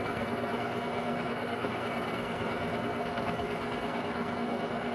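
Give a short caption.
Technicolor 810 8mm film-loop projector running: a continuous mechanical whir of its motor and film transport, with several steady tones and no change in level.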